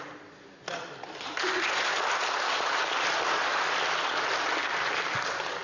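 Audience applauding in a hall. The clapping starts suddenly about one and a half seconds in and keeps up steadily, after a short knock about a second in.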